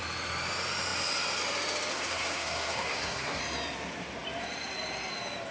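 Compressed-natural-gas garbage truck running as it pulls up and slows to a stop, its engine giving a steady low hum. A high, slowly wavering squeal rides over it, fading and then returning near the end as the truck stops: brake squeal.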